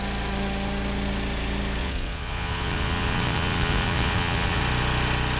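A 3000 psi pressure washer's small engine runs steadily while the turbo-nozzle jet hisses against a deer hide. About two seconds in the spray stops, and the engine keeps running.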